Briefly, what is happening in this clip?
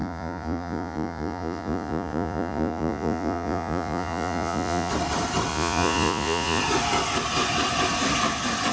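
Steam locomotive 60163 Tornado, an LNER Peppercorn A1 three-cylinder Pacific, working a train of coaches away from a station, its exhaust chuffing.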